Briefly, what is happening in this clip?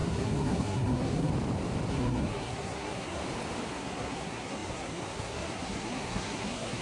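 Ocean surf breaking and washing onto the beach as a steady hiss.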